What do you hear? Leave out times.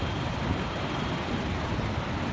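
Hurricane wind and driving rain.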